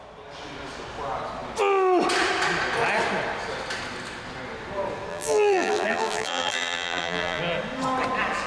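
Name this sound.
grunting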